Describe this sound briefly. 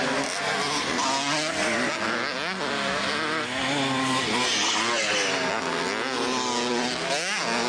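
Several motocross bikes racing past one after another, their engines revving up and down again and again as they take the track's turns and jumps.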